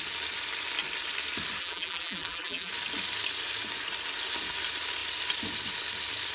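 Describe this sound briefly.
Seasoned oxtail pieces sizzling steadily in hot oil in an open pressure cooker as they brown.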